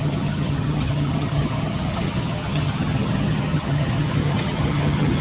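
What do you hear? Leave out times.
Outdoor ambience.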